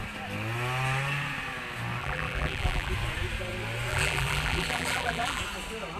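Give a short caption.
A small engine runs throughout, its pitch rising and falling over and over, with people's voices underneath.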